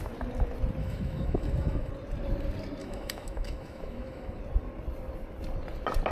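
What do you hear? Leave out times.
A small vehicle rolling over paving stones: a low rumble and a steady hum at one pitch throughout.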